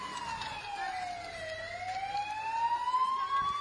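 Emergency vehicle siren wailing: one slow tone that falls in pitch for the first second and a half, then climbs steadily again.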